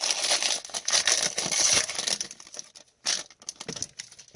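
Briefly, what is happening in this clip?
A foil trading-card pack torn open.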